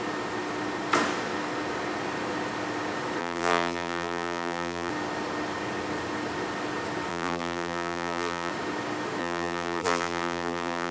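Kingston 30 by 120 gap bed lathe running with a steady hum, broken by four short clunks from the apron controls being worked: about a second in, near four seconds, a softer one past seven seconds, and one at about ten seconds.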